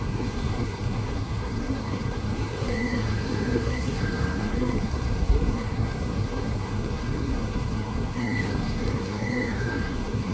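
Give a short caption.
Tsugaru Railway diesel railcar running along the line, heard from inside the cab.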